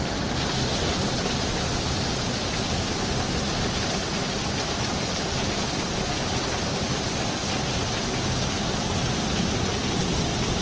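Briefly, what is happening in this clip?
Heavy rain pouring steadily onto a concrete patio and shrubs, with a constant low rumble underneath.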